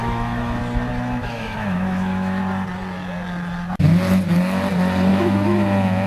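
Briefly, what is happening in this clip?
Toyota Corolla AE86 rally car's four-cylinder engine revving hard, its pitch repeatedly climbing and falling with gear changes and lifts as it drives through the stage.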